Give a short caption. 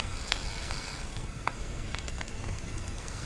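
A line-following robot's two small geared DC motors whirring in short bursts as it steers, each burst rising and falling in pitch, with irregular clicks and crackles throughout.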